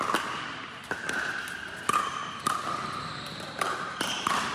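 Pickleball rally: paddles popping against the hollow plastic ball about seven times in five seconds, each pop ringing briefly in a large indoor hall.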